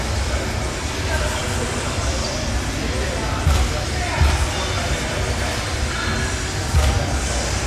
volleyball players in the CAU sporthall